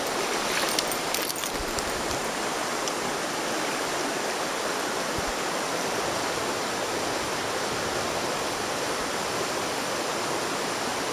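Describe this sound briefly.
Steady rush of river water running over rocks and riffles.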